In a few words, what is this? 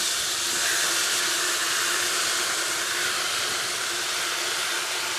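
frying food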